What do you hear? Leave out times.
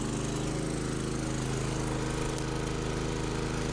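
Champion 3400 dual-fuel inverter generator's single-cylinder engine running under the load of a 15,000 BTU RV air conditioner.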